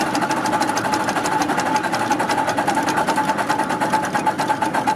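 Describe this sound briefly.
Miniature live-steam 2-6-0 Mogul locomotive running under steam, heard from on the locomotive: a rapid, steady beat of its exhaust and running gear as it works up a steep grade.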